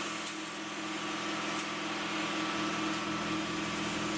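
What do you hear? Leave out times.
Gravity-feed air spray gun hissing steadily as paint is sprayed, over a steady machine hum with a fast low pulse underneath.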